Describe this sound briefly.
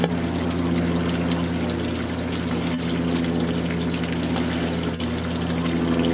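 Water pouring steadily from a pond filter's return pipe into the pond, over a steady low hum.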